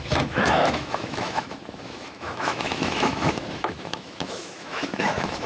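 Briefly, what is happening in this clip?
Clothing rustling and scraping right against the microphone, with scattered knocks and scuffs from a person moving and clambering.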